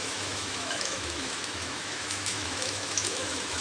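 Onion pakoras in chickpea-flour batter sizzling steadily as they deep-fry in hot oil in a kadhai, with scattered small crackles and pops.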